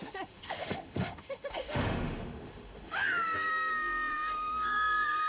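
Girls screaming in fright: long, high, held screams starting about two and a half seconds in, with two voices at different pitches, one breaking off and another taking over. Before them, a loud crash about one and a half seconds in.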